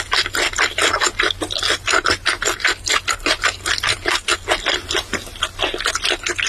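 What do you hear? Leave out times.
A person chewing food: a dense run of small, quick mouth clicks and crackles.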